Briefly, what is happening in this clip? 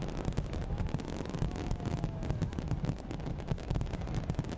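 Firework display going off continuously: many bangs and crackles overlapping into a dense, unbroken barrage with a heavy low rumble beneath.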